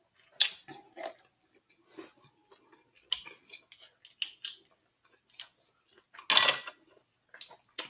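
Close-up mukbang eating sounds: mussel shells being handled and pulled open with the fingers, in scattered short clicks and crackles, with chewing. The loudest is a half-second noise about two-thirds of the way through.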